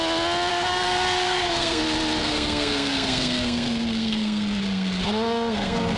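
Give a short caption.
Dwarf race car's motorcycle engine heard from onboard, revving up on the straights and dropping off into the turns over and over as it laps a dirt oval.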